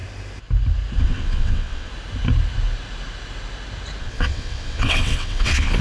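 Wind rumbling on the microphone over moving water, then a run of sharp splashes near the end as a hooked fish thrashes and leaps at the surface.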